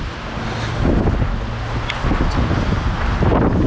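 Wind rumbling on the microphone, with a few scattered footsteps on a dirt path.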